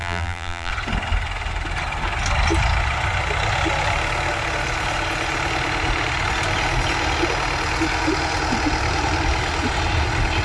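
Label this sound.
tractor engine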